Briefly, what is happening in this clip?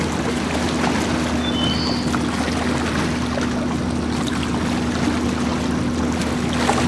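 A boat's motor running at a steady drone under the rush and splash of water along the hull as it cruises across a lake.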